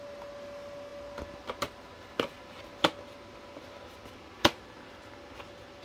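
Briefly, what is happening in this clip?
Plastic welding helmet being handled and its headband adjusted: scattered sharp clicks and knocks, about eight in all.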